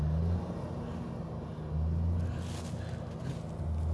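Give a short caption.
Diesel engine of a John Deere grapple skidder running and revving as it drives, its pitch rising and falling.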